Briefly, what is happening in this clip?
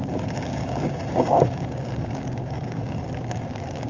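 Chevrolet Camaro SS 1LE's 6.2-litre V8 running steadily near idle while the car rolls at walking pace, heard from inside the cabin.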